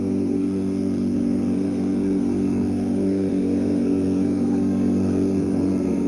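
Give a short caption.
Enjomor 36cc DOHC inline-four four-stroke model engine running through its 3D-printed metal exhaust and muffler while driving a small DC generator.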